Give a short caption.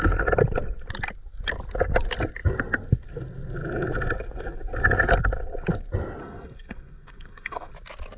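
Water sloshing and gurgling against a camera held by a freediver in the sea, with bubbles and small knocks.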